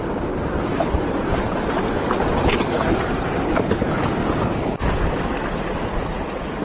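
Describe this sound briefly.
Mountain bike rolling over a rocky riverbed and through a shallow stream: a steady rush of tyre, water and wind noise on a handlebar-mounted camera microphone, with scattered clicks and rattles from stones and the bike.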